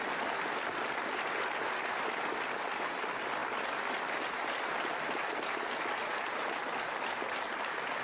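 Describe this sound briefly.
Studio audience applauding steadily and at length, a dense, even clapping.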